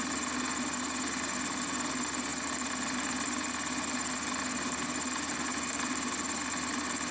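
Warco lathe running steadily while a 5 mm twist drill cuts a pilot hole into a metal part, an even machine hum throughout.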